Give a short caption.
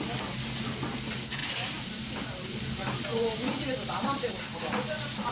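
Thin-sliced beef sizzling and frying on a hot grill plate, with metal tongs clicking and scraping against the plate as the slices are turned. A steady low hum sits underneath.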